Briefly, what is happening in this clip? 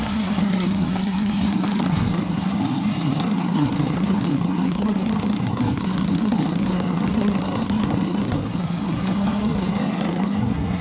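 Briggs & Stratton LO206 single-cylinder four-stroke kart engine heard from the driver's seat, running steadily at low revs with the karts around it.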